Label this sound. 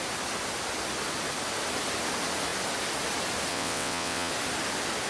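waterfall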